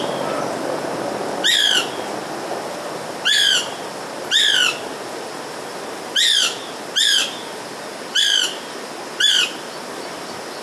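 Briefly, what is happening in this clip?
A woodpecker, which the uploader asks might be the cardón (white-fronted) woodpecker, calling over and over.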